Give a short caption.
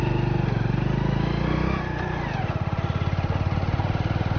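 A motorcycle engine running steadily while riding along a road.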